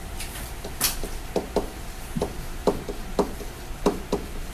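Stylus tapping and clicking against a touchscreen while writing numbers by hand: about a dozen short, irregular taps, one per pen stroke, over a steady low electrical hum.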